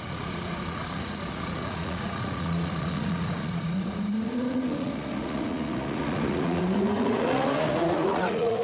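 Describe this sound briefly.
Supercar engine accelerating hard.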